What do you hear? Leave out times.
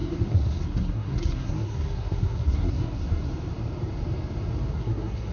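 Low, steady rumble of a moving vehicle heard from inside its cabin: engine and road noise.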